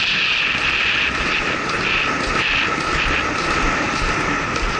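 Helmet-cam sound of a horse galloping on grass: wind rush over the microphone with the rhythm of the gallop, a pulse about twice a second that fades after about three seconds.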